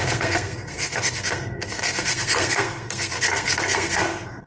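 Peeled apple rubbed back and forth on a stainless steel grater. It makes a quick run of rasping strokes, broken by two short pauses, as the apple is shredded.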